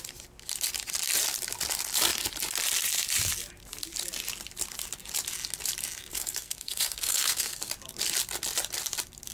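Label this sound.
card pack wrapper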